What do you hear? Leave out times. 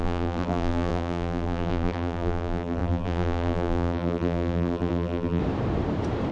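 Wind buffeting the microphone over the steady wash of choppy sea water around a small boat.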